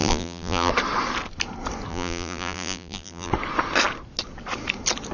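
A person eating: chewing and slurping, with irregular sharp mouth clicks, the loudest about a third of half a second in.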